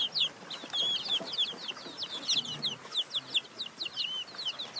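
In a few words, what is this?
chick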